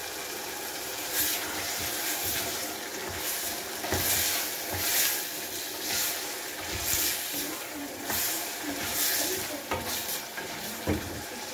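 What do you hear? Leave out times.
Chopped tomatoes and onions sizzling in a saucepan while being stirred with a wooden spoon.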